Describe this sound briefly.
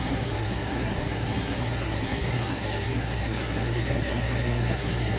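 Engines of heavy machinery running steadily at a low, even drone, with no sharp knocks or changes.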